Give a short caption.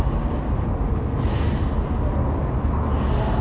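Library ambience.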